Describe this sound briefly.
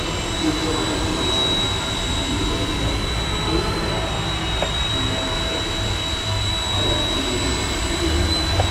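Eachine E129 micro RC helicopter in flight: a steady high-pitched motor whine over a low rotor hum.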